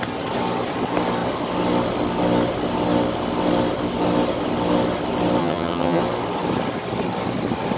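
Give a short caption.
Rheem central air conditioner's outdoor condensing unit running steadily: a compressor hum under the rushing air of the condenser fan.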